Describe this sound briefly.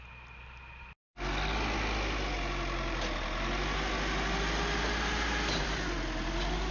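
LKT 81 Turbo forestry skidder's turbocharged diesel engine running loud and steady as it drags a load of oak logs.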